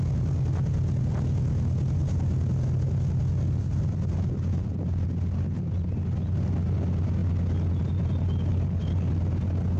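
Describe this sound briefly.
Boat engine running steadily under way, a loud, constant low drone that does not change through the whole passage.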